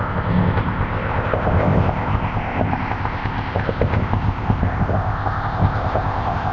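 Wind rushing over the camera microphone on a moving bicycle, mixed with road traffic noise: a steady, loud rushing with a low rumble. A car engine's low hum fades out in the first second.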